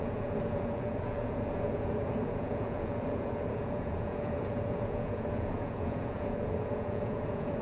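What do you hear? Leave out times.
Combine harvester running under load while harvesting corn, heard from inside the cab: a steady machine drone with a constant whine running through it.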